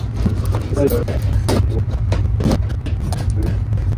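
A few short, sharp metal clicks and scrapes as a hand tool works the metal tabs on the edge of a plywood shipping crate to pry it open, over a low steady hum.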